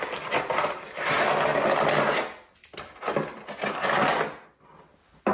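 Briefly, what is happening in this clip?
A cardboard box of toggle bolts being torn open and handled.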